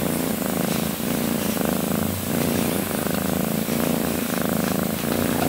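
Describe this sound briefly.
A cat purring steadily and softly while being stroked, with a few faint rustles from the hand and bedding.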